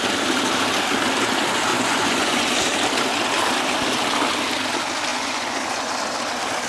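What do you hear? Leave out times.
Steady rush of stream water pouring into a creek.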